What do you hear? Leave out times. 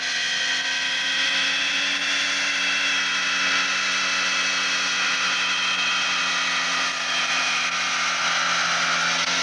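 Fiat Panda 45's small engine held at high revs while its spinning front tyres squeal steadily in a burnout.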